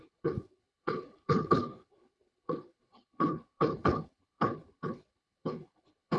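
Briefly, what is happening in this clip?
Pen strokes on a writing surface as numbers are written by hand: a string of about fifteen short scratches, roughly one per digit or dash, with brief gaps between them.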